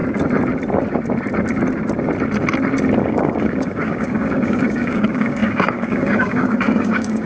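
Bicycle rolling along a concrete sidewalk, a steady rolling noise with small rattles and clicks from the bike and its dog-leash attachment, and one sharper clank about five and a half seconds in.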